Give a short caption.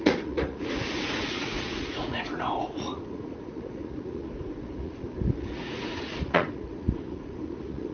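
Plastic gallon milk jugs being handled and moved on a carpeted floor, with a few soft knocks and rustling rushes.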